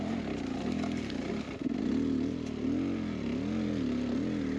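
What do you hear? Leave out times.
Two-stroke single-cylinder engine of a Beta X Trainer 300 dirt bike being ridden, its pitch rising and falling constantly with the throttle.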